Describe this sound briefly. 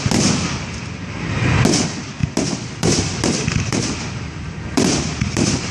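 Aerial firework shells bursting in quick succession: a string of sharp bangs, roughly fifteen at uneven intervals, each trailing a rolling echo.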